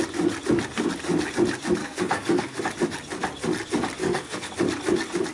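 Small hand air pump being worked quickly, its strokes rasping evenly at about four a second, as it pumps air into a sealed fermenter bucket to pressurise the wort for oxygenation.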